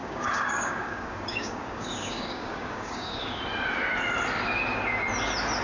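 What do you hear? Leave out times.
Songbirds singing, a run of short, high, thin whistled phrases and trills, over a steady background hum.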